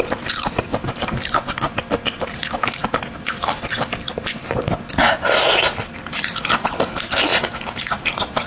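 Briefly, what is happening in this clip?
Close-miked eating of raw soy-marinated shrimp: shells cracked and peeled by gloved hands, with biting, sucking and chewing.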